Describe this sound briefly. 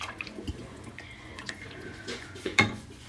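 Silicone spatula stirring thick semolina kheer in a metal saucepan.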